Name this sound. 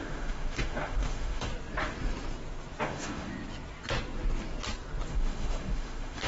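trading cards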